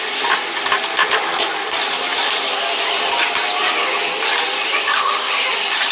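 Hot ghee sizzling steadily in a metal pan as fried chicken pieces are lifted out with a wire-mesh strainer, with scattered light clicks and scrapes of the strainer and spoon against the pan.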